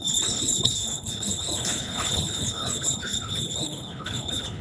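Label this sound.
sliding gate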